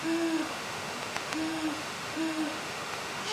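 Great horned owl hooting: a series of four low hoots, the second drawn out and the last two evenly spaced. Near the end comes a short, louder rising call, the loudest sound.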